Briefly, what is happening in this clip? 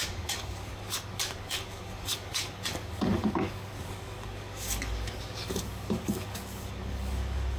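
A small deck of Katina fortune-telling cards shuffled by hand.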